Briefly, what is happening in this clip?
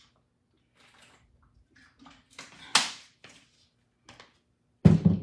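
Scattered knocks, clicks and rustles from a person moving about and handling things in a small room.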